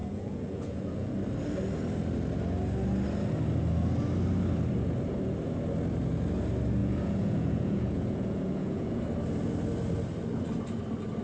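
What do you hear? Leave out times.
City bus engine and drivetrain heard from inside the bus.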